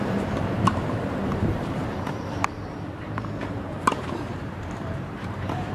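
Tennis balls struck by a racket in a rally: sharp pops a second or two apart, the loudest about a half, two and three and a half seconds in, over a steady low background rumble.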